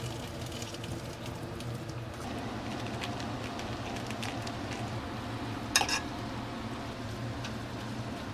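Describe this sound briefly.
Kitchen work with a utensil and cookware.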